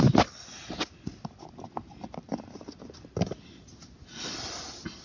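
Small plastic toy figures being handled and set down on a plastic playset: a soft knock at the start, then scattered light clicks and taps, with a brief soft rustle near the end.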